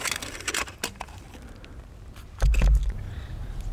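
Handling noise from a camera and lens being worked by hand close to the microphone: a quick run of sharp clicks and rattles, then a single low thump about three seconds in.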